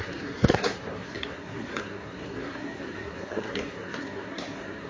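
A steel ladle knocks sharply against a large steel wok of chicken being braised in curry, with a few lighter clinks, about a second in. After that the pot simmers over a gas burner with a steady hiss.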